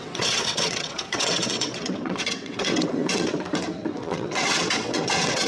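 Foosball table in play: rods spinning and rattling, the player figures clacking against the ball and the ball knocking against the wooden table, in quick irregular clusters of knocks.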